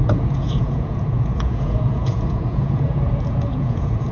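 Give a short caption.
Steady low rumble of restaurant room noise, with scattered light clicks and a few sharper knocks.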